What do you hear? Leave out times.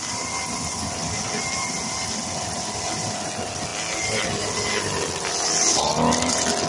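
Gas string trimmer engine running while cutting grass, its pitch rising and falling as it is throttled up and down.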